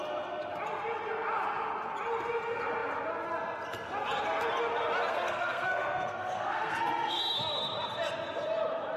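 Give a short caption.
Handball game play on an indoor court: the ball bouncing and knocking on the floor among players' shouts, echoing in a large, mostly empty hall.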